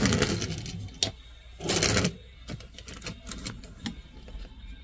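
Handling noises of a diecast toy car and its plastic packaging: two brief rustling swishes, a sharp click about a second in, and several light ticks afterwards.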